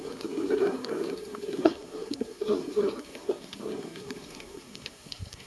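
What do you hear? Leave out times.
Muffled underwater water noise picked up by a waterproof camera held below the surface: irregular gurgling and sloshing that swells and fades.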